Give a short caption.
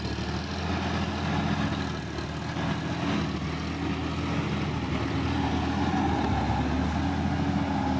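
Sonalika DI-50 RX tractor's diesel engine running under load as the tractor works through the mud of a flooded paddy field.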